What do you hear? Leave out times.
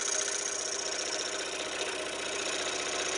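Scroll saw running with a strip of sandpaper mounted in place of the blade. Its fast up-and-down stroke makes a steady, rapid chatter while a small wooden piece is pressed against the sandpaper to sand its edge.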